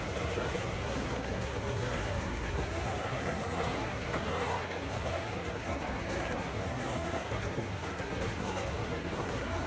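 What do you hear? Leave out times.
Covered hopper cars of a heavy freight train rolling past close by: a steady, loud rumble of steel wheels on the rails.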